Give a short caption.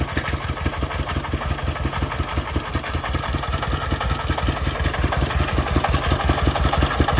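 Single-cylinder diesel engine of a loaded công nông farm dump truck chugging with a fast, even beat, working under load to move the truck over soft, churned ground.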